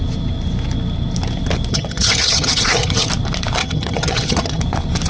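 Foil wrapper of a trading-card pack being torn open and crinkled, loudest about two to three seconds in, with light clicks and rustles of cards being handled.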